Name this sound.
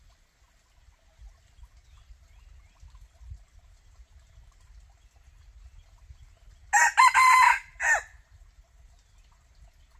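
junglefowl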